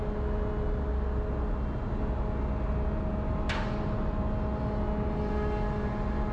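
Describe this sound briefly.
Ship's engine-room machinery running: a loud, steady drone with a deep rumble and a steady hum of several tones.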